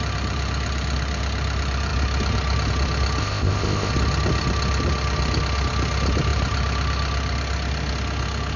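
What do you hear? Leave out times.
Caterpillar C4.4 four-cylinder diesel engine of a Cat 312F excavator running steadily at idle, with its oil filler cap off.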